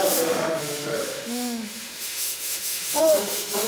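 Short voice sounds, rising and falling in pitch, with the loudest near the end, over a steady rasping hiss.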